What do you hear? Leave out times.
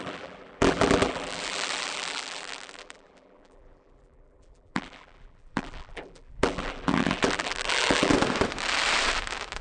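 Aerial fireworks going off in rapid succession: dense, sharp bangs of bursting shells with hissing and crackling between them.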